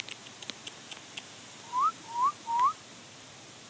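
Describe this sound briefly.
Three short rising whistled notes in quick succession, very close by, over scattered faint ticks.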